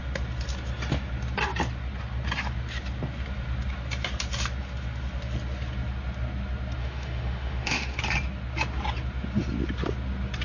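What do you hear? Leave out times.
Trading cards and a clear plastic card holder handled on a table: scattered light clicks and rustles over a steady low hum.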